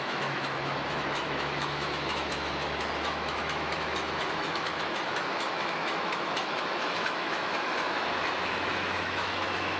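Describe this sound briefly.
Jet airliner engines running.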